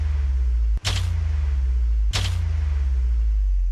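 Edited cinematic boom hits: three sharp cracks, at the start, about a second in and a little past two seconds, each followed by a deep held bass rumble. The last one fades away near the end.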